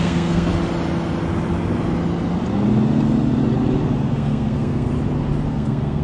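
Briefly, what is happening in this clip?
A passing engine drones steadily with a low hum.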